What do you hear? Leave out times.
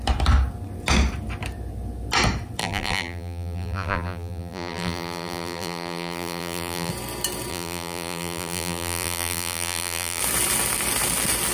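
Kitchen knife clicking and knocking against a glass plate and the metal Spam can while a block of Spam is sliced, a dozen or so sharp clinks.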